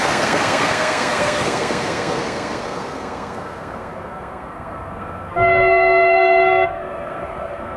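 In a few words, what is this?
train horn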